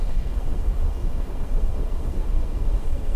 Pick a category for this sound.
Soundscapes > Nature